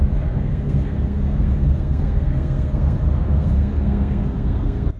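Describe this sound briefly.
Steady low drone and hum of the ferry's engines and machinery heard inside the passenger deck.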